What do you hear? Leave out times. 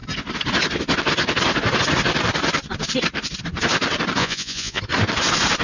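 Crushed stone pouring out of a plastic sack into a hole in the soil: a dense, continuous rattle and scrape of small stones.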